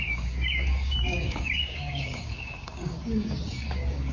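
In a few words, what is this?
insect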